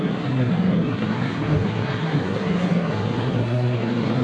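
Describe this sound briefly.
Several race cars passing at speed, their engines revving hard with overlapping pitches that rise and fall as they accelerate, shift and go by.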